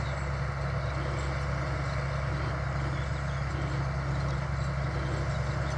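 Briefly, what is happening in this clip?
Tractor's diesel engine running steadily under load while it pulls a tillage implement across the field, growing gradually louder as it comes closer.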